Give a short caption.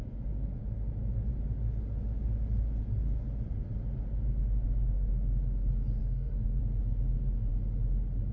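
Steady low rumble of a car driving along a city street.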